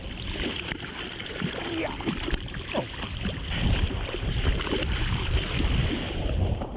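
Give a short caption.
Shallow water sloshing and washing at the shoreline, with wind buffeting the microphone.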